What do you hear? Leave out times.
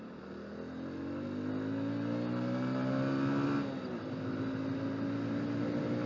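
Motorcycle engine pulling under acceleration, its pitch rising steadily.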